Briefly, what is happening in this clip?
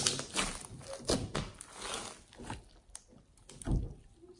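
A large mass of slime studded with foam beads being squeezed, pressed and stretched by hand, giving irregular crackles, clicks and pops of trapped air, with a couple of quieter pauses.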